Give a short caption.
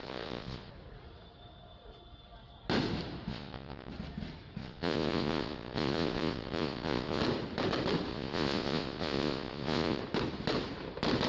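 Aerial fireworks shells bursting overhead.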